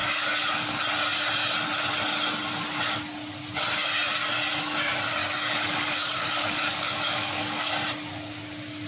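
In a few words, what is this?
stuffing machine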